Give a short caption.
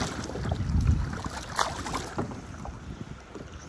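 Water splashing as a swimmer in a drysuit strokes through choppy lake water to a plastic fishing kayak, with gusts of wind on the microphone.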